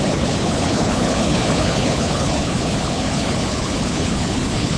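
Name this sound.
ocean surf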